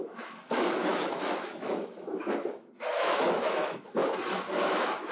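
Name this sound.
broom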